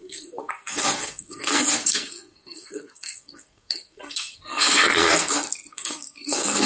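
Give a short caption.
Cooked tail meat being torn apart by hand, giving wet ripping and squelching sounds in a string of short bursts with pauses between them.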